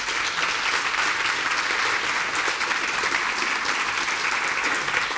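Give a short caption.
Lecture-hall audience applauding.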